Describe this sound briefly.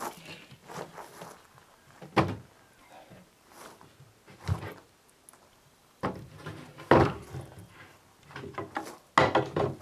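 Melamine-faced chipboard cabinet carcass being turned upside down by hand: a series of separate wooden knocks and thumps with scraping as it shifts against the board beneath.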